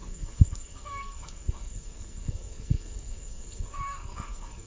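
Chickens clucking in two short bouts, about a second in and again near four seconds, with two dull low thumps in the first second.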